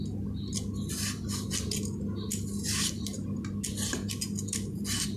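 Handheld vegetable peeler scraping the skin off a raw potato in a series of short, faint strokes, roughly two a second.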